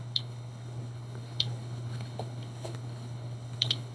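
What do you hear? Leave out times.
Geiger counter clicking at random, irregular intervals: about a dozen sharp clicks, some in quick pairs, each one a single detected count of radiation. A steady low hum runs underneath.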